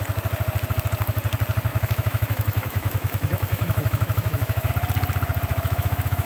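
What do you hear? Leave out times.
Motorcycle engine running steadily, a fast, even low throb, with a faint whine above it that wavers slowly up and down.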